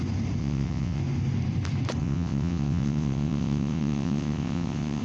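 Steady low rumble inside the cabin of a Boeing 777-300ER as it taxis: the GE90 engines at low thrust and the rolling undercarriage. Two faint clicks about one and a half seconds in.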